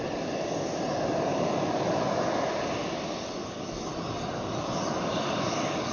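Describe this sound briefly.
Model jet turbine engine in an HSD Jets T-45 Goshawk, running at low taxi power.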